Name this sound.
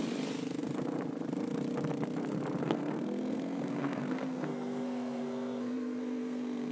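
dirt bike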